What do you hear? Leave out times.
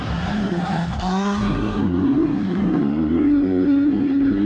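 Motocross bike engine revving hard and easing off again and again, its pitch rising and falling as the rider works the throttle through the gears, over a constant rushing noise.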